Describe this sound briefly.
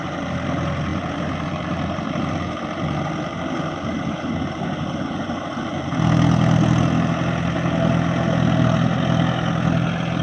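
Tractor engine running steadily under load as the tractor puddles a flooded paddy field.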